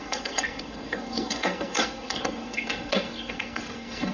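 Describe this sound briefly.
Rubber coolant hoses being wiggled and pulled off a VW VR6 engine: scattered clicks and knocks of hose clamps, fittings and hands working among the hoses.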